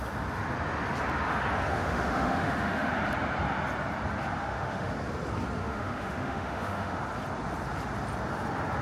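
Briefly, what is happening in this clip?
City street traffic.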